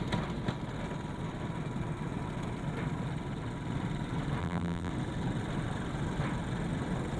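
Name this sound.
vehicle engine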